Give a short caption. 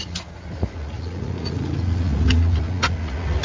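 Irregular metallic clicks and clinks of a hand tool working the 8 mm bolts off a Yamaha NMAX 155's crankcase cover.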